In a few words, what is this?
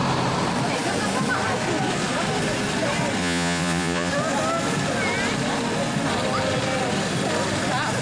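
fire engine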